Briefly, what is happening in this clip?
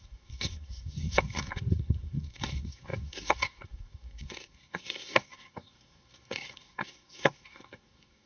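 Large knife slicing a red onion on a wooden cutting board.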